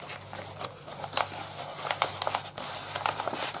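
Paper and card rustling and crinkling as the pages of a handmade paper journal are slid back into a paper belly band, with a scatter of small clicks.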